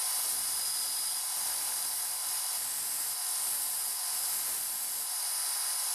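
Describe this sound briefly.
Belt grinders running with a steady whine while a steel knife blade is ground against the belt, the contact coming and going as the blade is pressed on and lifted.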